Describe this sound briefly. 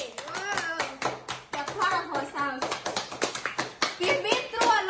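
A girl's drawn-out excited exclaim, a moment of quiet.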